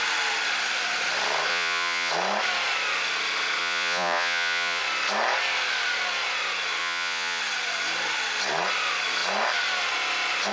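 VW Polo 1.2 three-cylinder petrol engine revved up and down several times from idle, each blip rising and falling in pitch, with a raspy, thick note just after a water-based decarbonising clean.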